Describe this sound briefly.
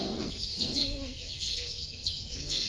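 Many small birds chirping busily and without pause.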